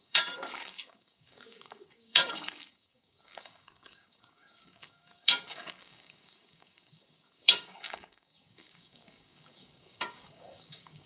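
Metal utensil knocking against a cauldron of boiling meat: five sharp clanks a couple of seconds apart, each ringing briefly, with faint stirring sounds between.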